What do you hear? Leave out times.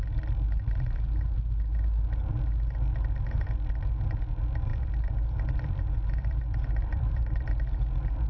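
Steady wind rush and tyre rumble picked up by a GoPro on the handlebar of a moving cyclocross bike, heavy in the low end with no break.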